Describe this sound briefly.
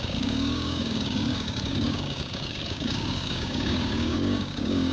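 Dirt bike engine running at low speed, its pitch rising and falling with short, repeated bursts of throttle, as in slow technical riding over rocks.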